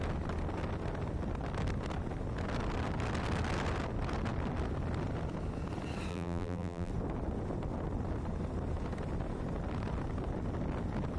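Wind buffeting the microphone of a vehicle travelling at road speed, over a steady low engine hum. A brief faint high rising tone sounds about five and a half seconds in.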